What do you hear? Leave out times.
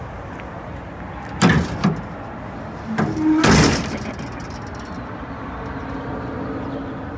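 Doors being shut with bangs and clanks over a steady low background.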